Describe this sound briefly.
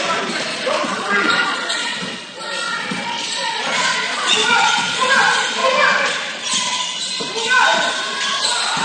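Spectators talking and calling out in a gymnasium during play, many voices overlapping with echo, while a basketball bounces on the hardwood court.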